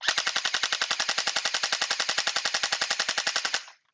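Anstoy Glock-style electric gel blaster firing one continuous full-auto burst of about three and a half seconds: a rapid, even string of sharp shots, roughly a dozen a second, over the run of its motor and gearbox.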